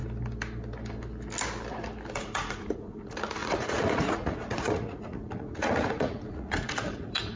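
Clear plastic blister packaging of a trading-card box being flexed and pried apart by hand, giving irregular crinkles and sharp clicks.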